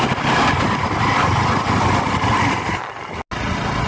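Yamaha R15 motorcycle's single-cylinder engine running on the move, under heavy rushing wind and wet-road noise on the handlebar-mounted phone's microphone. About three and a half seconds in, the sound drops out for a moment and comes back a little quieter and less hissy.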